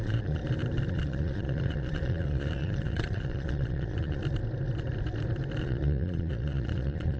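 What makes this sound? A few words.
wind noise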